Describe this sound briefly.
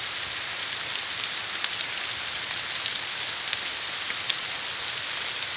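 Light rain falling on vegetation: a steady, even hiss with scattered faint ticks of drops.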